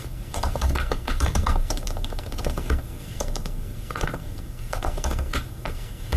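Computer keyboard keys tapped in short, irregular bursts of clicks as a line of text is typed.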